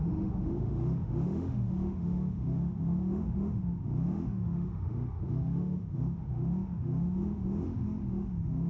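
BMW S62 V8 in a drift-prepared Nissan 350Z revving hard while drifting, its note rising and falling about once a second as the throttle is worked.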